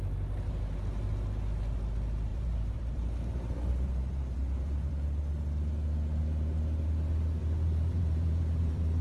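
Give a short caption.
Bellanca Scout tow plane's piston engine and propeller heard from inside the cockpit during takeoff.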